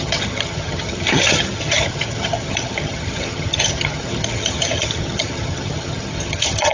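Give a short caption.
Scattered sharp clicks and taps from handling a stitched cylindrical makeup brush case as it is unfastened and opened and brushes in mesh sleeves are drawn out.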